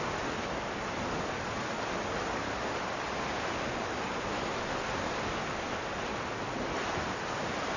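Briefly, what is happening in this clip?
Ocean surf: a steady rush of waves breaking and washing over a rocky shore, swelling and easing slowly.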